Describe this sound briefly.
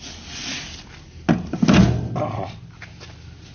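A few knocks and clunks from a sheet-metal electrical box being handled.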